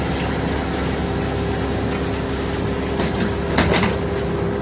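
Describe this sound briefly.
LiAZ-5292.65 city bus engine idling steadily, heard from inside the passenger cabin.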